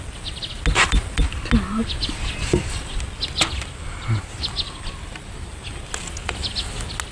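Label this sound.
wooden sticks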